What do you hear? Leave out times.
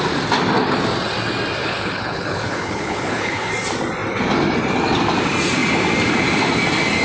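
Heavy trucks rolling off a car ferry's ramp across a steel-grated dock bridge: a loud, continuous clatter and rumble of tyres on the steel with diesel engines underneath, and a few sharp clanks as the wheels cross the plates.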